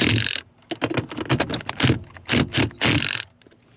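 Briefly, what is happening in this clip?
A cordless drill-driver and socket snugging down the mounting bolts of a Ford F250's gas pedal assembly.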